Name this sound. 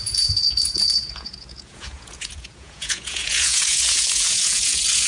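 foil ball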